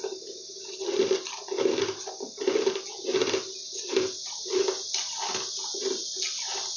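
Close-miked mouth chewing of a crunchy, crystal-coated ball of food, in a steady rhythm of about three chews every two seconds, over a steady hiss.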